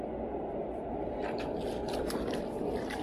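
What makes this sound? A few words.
fish splashing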